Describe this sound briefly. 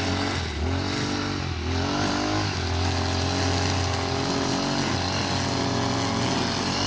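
Engine-driven brush cutter with a nylon trimmer-line head running at high speed while cutting grass, its engine pitch wavering up and down as the line meets the grass.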